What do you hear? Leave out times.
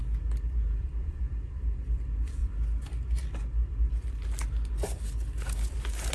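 Paper cards and envelopes rustling and scraping as fingers flip through a tightly packed box of paper ephemera, with scattered short crisp ticks, over a steady low hum.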